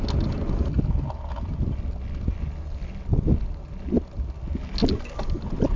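Wind buffeting the microphone and tyre rumble from a bicycle riding on an asphalt road, with a few short rattles. The rumble eases in the middle and picks up again about four and a half seconds in.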